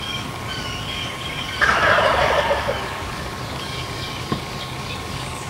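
A turkey gobbles once, a rapid rattling call about a second long. Small birds chirp faintly in the background.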